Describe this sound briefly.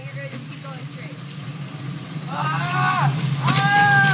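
Homemade wooden gravity carts rolling downhill on asphalt, their wheel rumble growing steadily louder as they approach.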